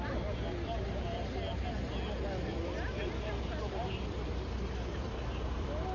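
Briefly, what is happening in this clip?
Crowd of people chatting outdoors, many voices overlapping at once, over a steady low rumble.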